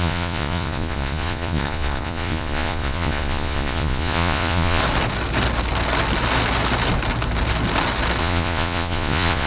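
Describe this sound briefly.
Moderately heavy rain pattering on a car's windshield and roof, heard from inside the cabin while driving, over the low steady hum of the car on the road.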